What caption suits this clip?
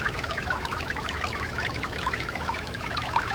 Soundscapes > Nature
A quick recording of water flowing through a small stream at Cannock Chase, Staffordshire. Distant traffic hum in the background. Zoom H6 Studio. XY Mics.
flowing, outdoor, flow, field-recording, nature, stream, water